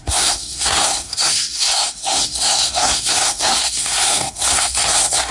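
Reversible flip sequins on a notebook cover being brushed back and forth by hand: a scratchy, rustling swipe of sequins flipping over, repeated about two or three times a second.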